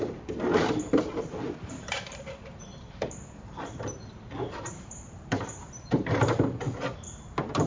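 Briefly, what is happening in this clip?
Old fittings being worked loose by hand from the bow of an aluminum boat: irregular squeaks, knocks and scrapes of metal and plastic, in clusters.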